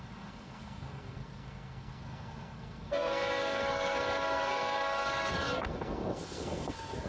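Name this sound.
train horn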